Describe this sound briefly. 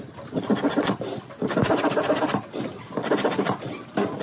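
Hand saw cutting protruding wooden dowel pegs off flush with the side of a wooden box, in quick back-and-forth strokes. The strokes come in about five short runs with brief pauses between.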